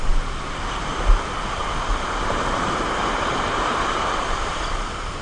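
Low surf washing up a sandy beach, with wind rumbling on the microphone and two brief low thumps about a half and one and a half seconds in.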